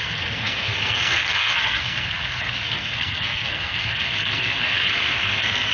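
Battery-powered toy trains whirring and rattling along plastic track, a steady high-pitched running noise that swells briefly about one and a half seconds in.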